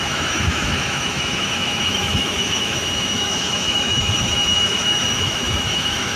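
Steady jet engine noise with a high, even whine from a taxiing jet airliner, heard from inside a vehicle over its low, uneven rumble.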